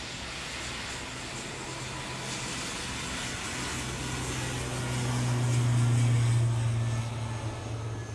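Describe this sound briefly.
Airbus A350-900's Rolls-Royce Trent XWB turbofans as the jet goes past.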